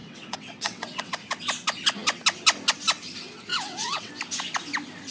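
Indian ringneck parrot giving a rapid run of short, sharp chirps, about five a second, each falling in pitch. About three and a half seconds in comes one call that dips and rises in pitch, then a few more chirps.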